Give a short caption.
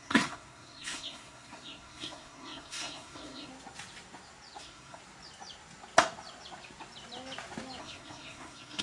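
Scattered, irregular sharp knocks and clicks.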